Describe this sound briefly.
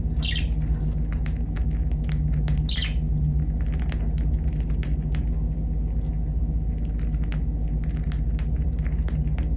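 Budgerigars pecking and cracking seed from a hand, a steady run of small clicks, with about six short high chirps scattered through. A low steady hum runs underneath.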